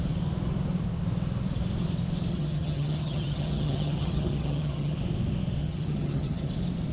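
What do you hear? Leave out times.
Indoor racing kart at race pace, heard from onboard.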